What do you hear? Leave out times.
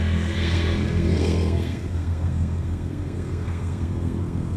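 A steady low engine drone, a motor running without change.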